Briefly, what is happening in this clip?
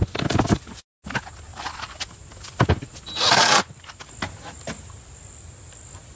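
Knocks and thumps of a plywood wall panel and lumber being handled on a wooden deck.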